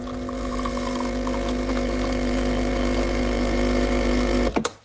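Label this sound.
appliance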